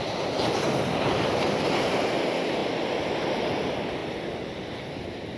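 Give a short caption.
Sea surf.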